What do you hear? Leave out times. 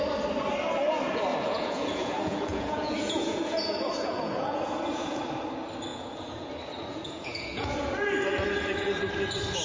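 Handball game in a sports hall: players shouting and calling to each other over the ball bouncing on the court floor, all echoing in the large hall.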